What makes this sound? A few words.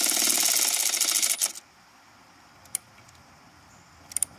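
ratchet wrench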